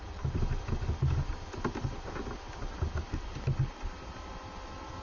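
Keystrokes on a computer keyboard: a run of irregular clicks as a terminal command is typed and entered. The clicks stop about four seconds in.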